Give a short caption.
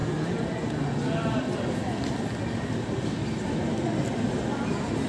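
Passenger coaches of a departing express train rolling past along the platform, a continuous rumble of wheels on rails. It grows steadily louder as the train picks up speed.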